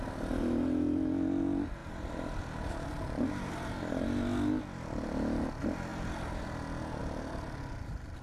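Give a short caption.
Dirt bike engine running under load, its note climbing and dropping again and again as the throttle opens and closes.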